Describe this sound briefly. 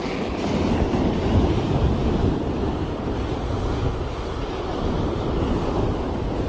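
Wind buffeting the microphone over waves washing against a rock breakwater, a steady rushing noise with a deep rumble.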